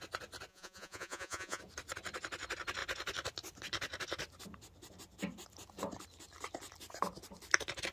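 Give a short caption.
A dog panting hard, worn out after running around in the mountains. Scratchy rubbing noises and scattered clicks come close to the microphone, the loudest a sharp click late on.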